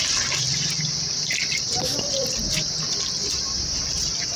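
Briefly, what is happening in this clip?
A stream of running water pouring onto sliced onions in a plastic basket as hands rub and rinse them, with small splashes and drips.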